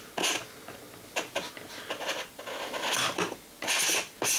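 Metal threads of a variable ND filter scraping and clicking as the filter is twisted by hand onto a camera lens, in a string of short rasps, the loudest about three seconds in and near the end.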